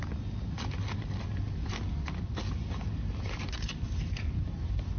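Hand trowel scooping and scraping potting soil into a flowerpot: a few short gritty crunches and scrapes, the sharpest a little under four seconds in, over a steady low background rumble.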